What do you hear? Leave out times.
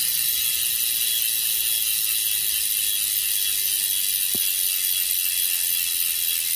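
Cinema BMX cassette hub with a 9-tooth driver, four pawls and a single round spring, freecoasting as the rear wheel spins: the pawls click so fast that they run together into a steady, high-pitched buzz, getting slowly a little quieter.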